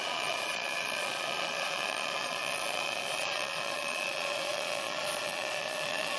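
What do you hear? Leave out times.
Jet engine running hard: a steady, loud rush with turbine whines that climb slowly in pitch, one after another.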